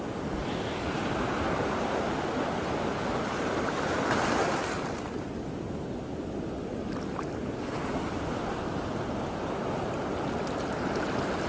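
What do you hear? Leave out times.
Sea water washing and splashing, with wind buffeting the microphone.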